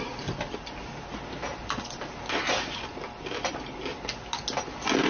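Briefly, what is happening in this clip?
Close-up chewing and crunching of a lettuce salad, with light clicks and scrapes of a plastic fork on a paper plate.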